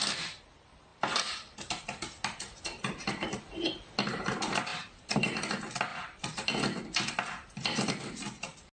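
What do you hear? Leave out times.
Small plastic toys, including miniature bowling pins and a toy bin, clattering and clacking on a tabletop as a monk parakeet knocks and pushes them about. Irregular bursts of sharp clicks that cut off abruptly a few times.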